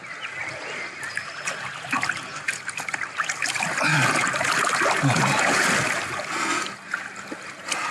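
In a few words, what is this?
water splashing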